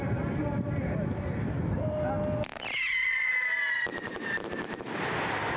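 Outdoor race ambience with rumbling wind on the microphone and spectators' voices, then a start signal: a long, high horn blast that falls slightly in pitch over about two seconds, followed by a short rush of noise.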